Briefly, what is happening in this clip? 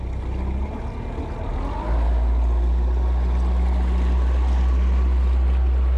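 Johnson 70 outboard motor running with the boat under way.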